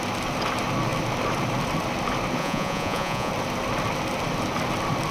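Steady cab noise of a box truck cruising at highway speed, about 68 mph: engine drone mixed with tyre and road noise, heard from inside the cab.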